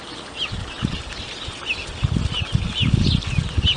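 Young chicks peeping, short high chirps about twice a second, with low, rough bursts of sound in the second half.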